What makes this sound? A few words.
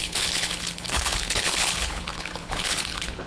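wrapper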